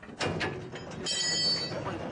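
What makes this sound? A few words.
metal parts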